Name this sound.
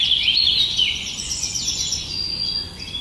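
bird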